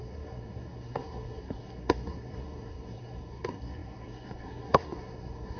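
Tennis ball struck back and forth by rackets in a baseline rally: a series of sharp pops, the two loudest about one and a half and four and a half seconds in, with fainter ones between.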